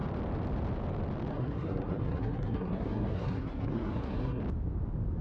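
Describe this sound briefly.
Wind buffeting the microphone of a camera mounted on the roof of a moving car, a loud steady rush with road and tyre noise beneath.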